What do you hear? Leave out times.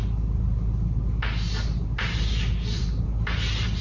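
Chalk on a chalkboard: letters rubbed off by hand.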